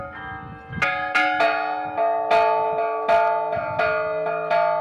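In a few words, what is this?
church bell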